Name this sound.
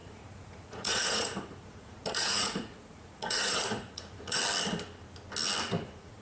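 ratchet spanner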